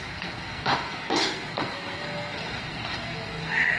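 Chopsticks clicking against a small stainless-steel bowl as food is scooped into the mouth: about five sharp clicks in the first two seconds, two of them louder than the rest. A higher-pitched sound begins near the end.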